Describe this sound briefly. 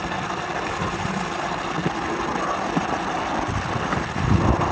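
Running noise of a scratch-built, gas-fired gauge 1 live steam tank locomotive, heard from on board as it travels along the track.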